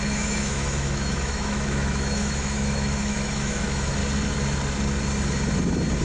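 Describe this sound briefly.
Helicopter's turbine engines and rotor running: a steady whine over a low throb. The helicopter turns on the pad.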